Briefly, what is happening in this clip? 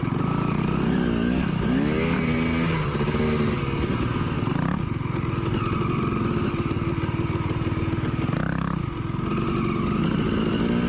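Yamaha WR450F dirt bike's single-cylinder four-stroke engine under way on a trail.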